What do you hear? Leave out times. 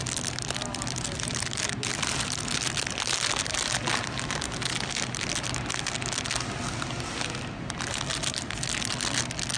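Clear cellophane gift bag crinkling as it is picked up and handled.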